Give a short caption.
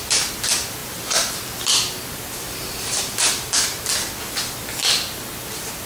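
Tarot cards being handled and laid on a table: about fifteen soft, short clicks and taps at irregular intervals.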